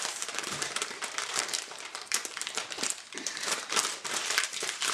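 Plastic snack bag of cheese balls crinkling and crackling irregularly as it is gripped and pulled at the top in an attempt to tear it open by hand.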